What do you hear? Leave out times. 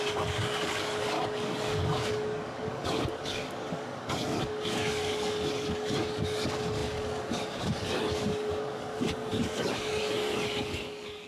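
Giraffe Tools wall-mounted retractable vacuum running with a steady whine, its nozzle brushing and scraping over a leather car seat in short strokes.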